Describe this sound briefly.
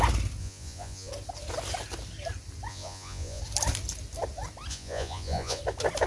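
Francolins feeding at a plastic bottle of seed: quick soft pecking, scratching and clicking, mixed with small squeaky calls, over a steady low rumble.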